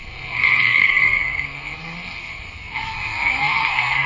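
Drift cars' tyres squealing over the sound of their engines: one loud screech from about half a second in, fading by two seconds, then another wavering screech from about three seconds in.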